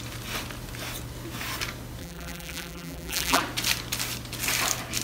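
Mostly near silence with a faint low hum, broken by a few faint rubbing strokes of a terry cloth sponge wiping stain off wooden slats, about three and four and a half seconds in.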